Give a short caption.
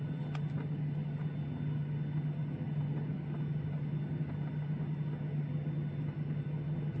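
Steady low drone of a Boeing 737-800's cabin, engines and air system running evenly with a constant low hum.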